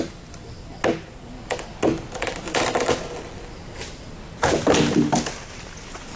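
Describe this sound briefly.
A worker up a dead tree chopping at the wood with a machete.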